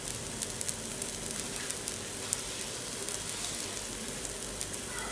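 Mawi batter cooking in a nonstick frying pan: a faint, steady sizzle with small scattered pops and crackles.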